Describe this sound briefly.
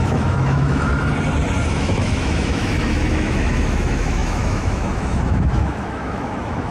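City street traffic: a motor vehicle passing close.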